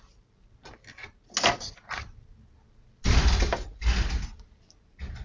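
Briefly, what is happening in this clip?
A series of short rustling and scraping handling noises as a plated dessert is garnished by hand.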